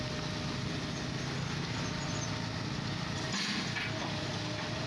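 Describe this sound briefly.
Kobelco SK75 crawler excavator's diesel engine running steadily as it digs, a constant hum.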